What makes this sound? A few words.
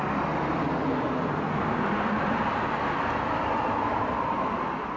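traffic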